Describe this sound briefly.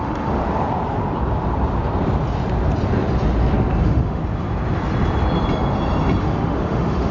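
A long Union Pacific freight train rolling slowly past at close range: a steady rumble of steel wheels on rail, with irregular clacks and a few brief, thin wheel squeals.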